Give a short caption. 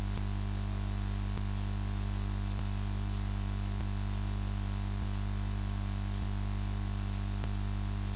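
Low, steady electrical mains hum with its higher overtones, unchanging throughout.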